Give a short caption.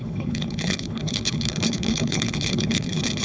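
A car driving along a dirt road mixed with a little asphalt, with a steady low road rumble and the rattly hiss of tyres on the loose surface.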